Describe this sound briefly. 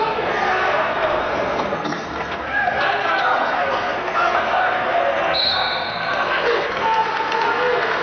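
Live basketball game sound in a large arena.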